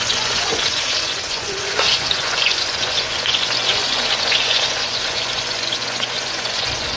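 Split dried fish (daing) frying in hot oil in a pan, with a steady sizzle and scattered small crackles.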